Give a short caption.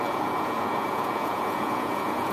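Manual lathe running steadily, with a steady high whine, as a cutting tool turns a spinning nylon bearing housing and peels off long curling chips.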